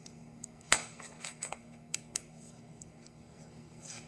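Light clicks and taps of a screwdriver and a cast carburetor body being handled, with one sharp click about a second in and a few lighter ones after. A faint steady low hum runs underneath.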